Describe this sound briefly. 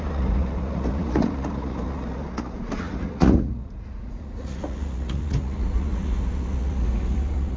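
Scania R440 truck's straight-six diesel engine running steadily at low speed as the truck pulls away, heard mostly from inside the cab as a low drone.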